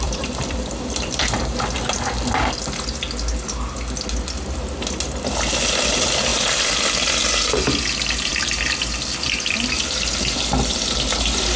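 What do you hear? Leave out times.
Chopped onion, peppers and grated carrot frying in a hot aluminium pot.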